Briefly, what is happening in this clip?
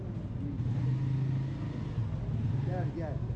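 Motorcycle engine running close by with a steady low hum, over the chatter of a street crowd.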